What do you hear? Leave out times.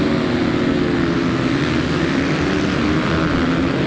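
KTM supermoto's single-cylinder engine ridden hard, revving up and dropping back again and again as it shifts through the gears, heard from a camera mounted on the bike.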